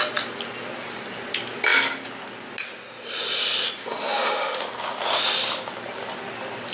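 Close-up eating sounds from a seafood boil: a few small clicks, a sharp knock of a dish or utensil about one and a half seconds in, then two longer hissy sounds.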